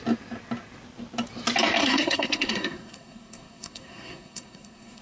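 Backing film being picked and peeled off a strip of double-sided tape: a rapid run of small crackling clicks about a second long, about one and a half seconds in, with a few faint ticks before and after.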